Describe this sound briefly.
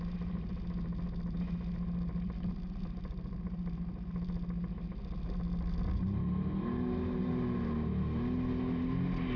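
Sea-Doo 255 personal watercraft's supercharged three-cylinder Rotax engine running steadily.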